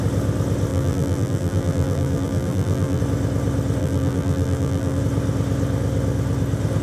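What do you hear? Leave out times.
2007 Mustang GT's 4.6 L V8 idling steadily through BBK long-tube headers, an off-road X-pipe, mid-mounted Pypes M80 mufflers and MBRP muffler deletes.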